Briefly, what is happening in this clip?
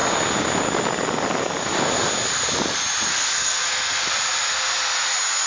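DeWalt angle grinder starting up and running at full speed, its disc grinding the heads of screws down flat on a door panel.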